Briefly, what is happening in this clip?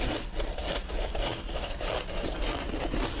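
Shaved ice crunching as it is chewed, close to the microphone, mixed with a metal spoon scraping and scooping through shaved ice in a plastic bowl. It is a continuous stream of small crackling crunches with no pause.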